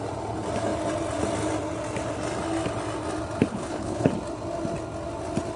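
Manual push reel lawn mower whirring steadily as it is pushed across grass, with a couple of sharp clicks near the middle.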